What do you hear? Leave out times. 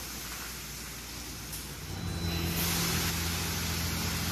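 Washworld Razor Double Barrel touchless car wash spraying water and foam over a car: a steady hiss of spray that builds gradually.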